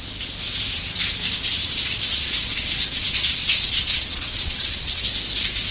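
Shower water spraying steadily: an even, soft hiss of falling water.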